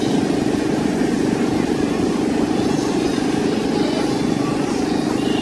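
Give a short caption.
Steady low outdoor background rumble.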